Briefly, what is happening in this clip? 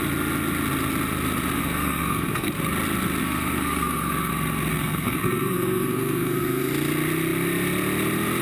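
Onboard sound of a sportbike's engine at speed on a racetrack, heard from a camera mounted on the bike.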